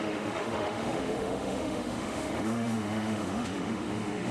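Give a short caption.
Sidecarcross racing outfits' engines revving hard, their pitch rising and falling again and again as they power through the corners, with several machines overlapping.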